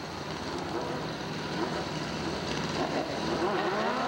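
Harley-Davidson drag bike engines running on the starting line over a steady hiss, with a rev that rises and eases off near the end.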